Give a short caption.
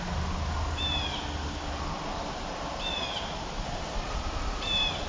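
A bird calling.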